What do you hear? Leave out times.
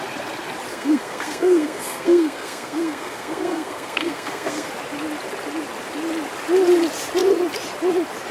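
Shallow river running over rocks, a steady rush.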